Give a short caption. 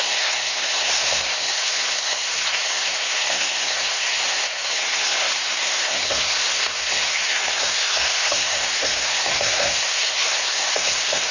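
Pork chunks sizzling on a hot tabletop Korean BBQ grill plate: a steady hiss with many small crackles and pops of fat.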